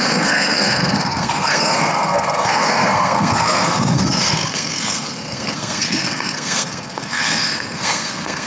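Brushless electric motor of a 1/10 Traxxas E-Revo RC monster truck whining in short spurts of throttle, the pitch rising and falling with each burst, over tyre and grit noise. It grows fainter in the second half as the truck drives farther off.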